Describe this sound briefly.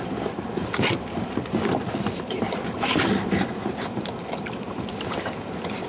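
Irregular splashing and knocks against the boat's side as a large wels catfish is held and wrestled by hand at the gunwale.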